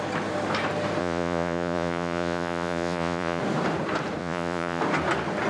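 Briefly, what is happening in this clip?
Tracked hydraulic excavators working in rock spoil.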